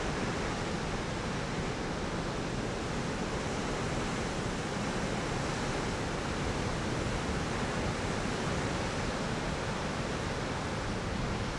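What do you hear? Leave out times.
Big storm waves breaking along a rocky shore.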